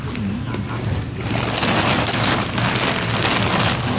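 Thin plastic bag crinkling and rustling as a pig shifts around inside it: a dense patter of small crackles that grows louder about one and a half seconds in.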